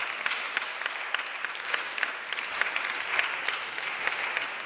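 An audience clapping, many hands at once, dying away near the end.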